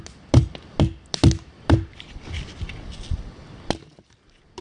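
Fiskars 14-inch hatchet chopping dry deadfall branches: five quick sharp strikes in the first two seconds, several with a short ringing note, then one more about four seconds in.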